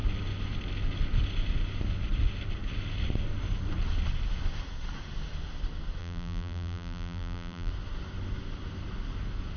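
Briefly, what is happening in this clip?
Fishing boat under way: its engine runs with a steady low drone under the rush of the wake and wind on the microphone.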